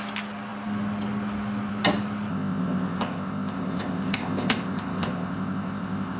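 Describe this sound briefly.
A MIG welder striking a tack weld on steel.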